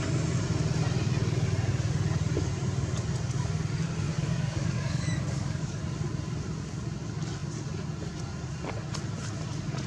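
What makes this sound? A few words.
traffic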